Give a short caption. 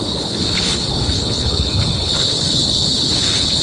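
A steady, high-pitched chorus of insects droning without a break.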